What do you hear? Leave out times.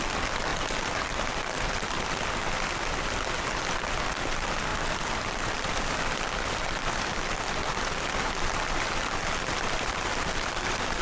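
Heavy rain falling steadily, with a dense patter of individual drops hitting close by.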